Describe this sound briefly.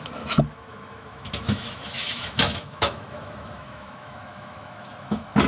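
Irregular knocks and clunks.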